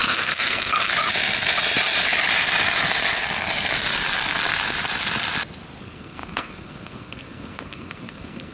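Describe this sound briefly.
Egg sizzling in a small frying pan over a campfire.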